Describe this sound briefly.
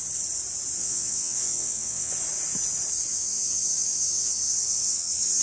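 A steady, high-pitched insect drone that fills the background.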